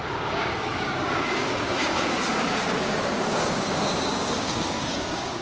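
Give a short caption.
Jet airliners' turbofan engines on landing approach passing low overhead: a whining rumble that swells and fades, its pitch sweeping as the first jet goes by. The engine sound dies down to a distant rumble.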